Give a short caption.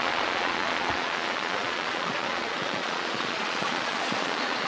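Rushing stream water flowing over rocks, a steady, even hiss with no break.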